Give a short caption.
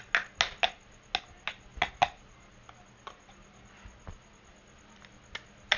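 Hard plastic toy pots and a toy stove clacking against each other as they are picked up and set down.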